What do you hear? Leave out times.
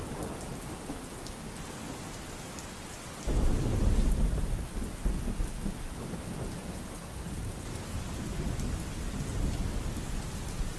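Thunderstorm.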